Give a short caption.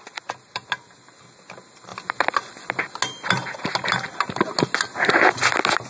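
Scattered clicks and knocks of a fire alarm pull station being handled.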